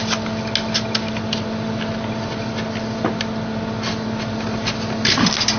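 Utility knife cutting an edging strip at a board's corner: faint scattered clicks and light scrapes, mostly in the first second and a half, then a quick run of taps and clicks near the end as the knife is set down on the table. A faint steady hum lies underneath.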